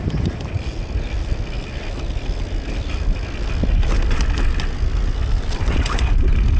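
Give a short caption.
Riding a Brompton folding bicycle.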